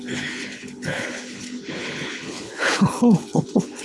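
Low indoor shop ambience with a faint steady hum that stops about one and a half seconds in, then a short burst of a person's voice about two and a half seconds in.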